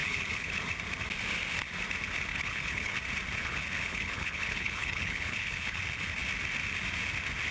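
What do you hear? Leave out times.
On-board sound of a motorcycle cruising at a steady speed: an even rush of wind and road noise over the engine's drone, with no revving or gear changes.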